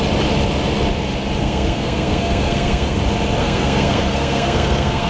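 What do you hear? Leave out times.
Fendt tractor's diesel engine running steadily under load while pulling a reversible plough through heavy, wet soil.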